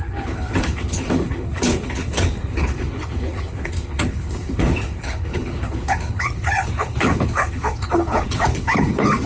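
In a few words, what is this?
puppy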